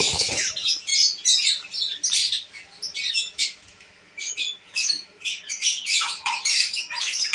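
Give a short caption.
Several lovebirds chattering, with rapid, high-pitched chirps and squawks running on without pause.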